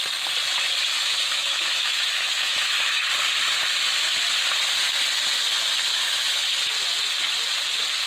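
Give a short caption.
Whole needlefish (balo) frying in hot oil in a wok.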